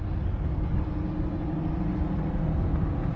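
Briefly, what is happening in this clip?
Street ambience of city traffic: a steady low rumble.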